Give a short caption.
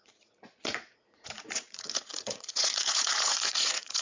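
Trading cards and packs handled on a table with scattered soft clicks and rustles.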